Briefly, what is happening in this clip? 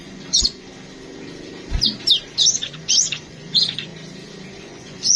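Male crimson sunbird calling and singing.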